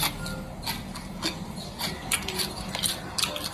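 Crunching of a very crispy shredded potato snack (kentang mustofa) being chewed, heard as an irregular run of sharp little crackles.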